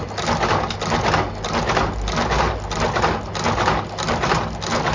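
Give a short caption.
Shoe sole-stitching machine sewing a new leather sole onto a shoe.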